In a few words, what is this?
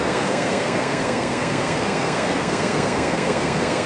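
flowing water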